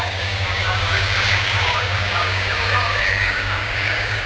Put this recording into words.
moto3 warmup 2013 ... lavalier mics ...